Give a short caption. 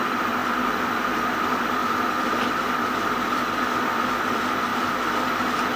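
A few light clicks.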